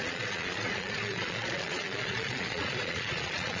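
HO-scale covered hopper cars rolling along model track, a steady small clatter of metal wheels on rail.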